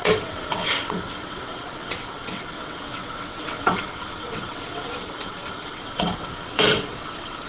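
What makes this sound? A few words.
spoon stirring pot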